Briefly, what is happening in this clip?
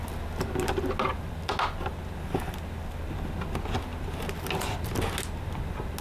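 The sealed plastic lid of a JITA 100Ah LiFePO4 battery case being pried off with a metal pry tool: scattered clicks, scrapes and knocks.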